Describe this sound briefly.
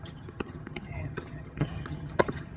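Tennis ball struck by rackets and bouncing on a hard court.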